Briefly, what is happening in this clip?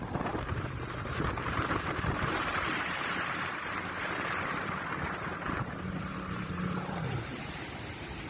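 Motorboat engine droning under way at speed while towing an inflatable tube, with the rush of the wake and wind buffeting the microphone.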